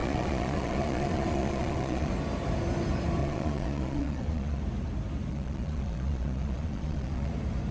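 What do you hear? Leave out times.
Kubota M7-151 tractor's four-cylinder turbo diesel running as the tractor drives slowly.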